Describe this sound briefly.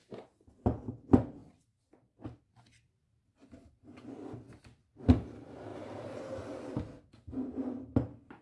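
Hard plastic tool case and cardboard box being handled: a series of knocks and sharp clicks, including the case's plastic latches snapping open.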